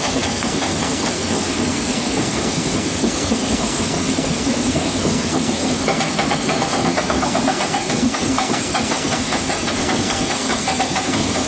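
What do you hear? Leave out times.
Hydraulic breaker on a tracked excavator hammering rapidly and without pause into stone masonry, over the excavator's diesel engine running under load.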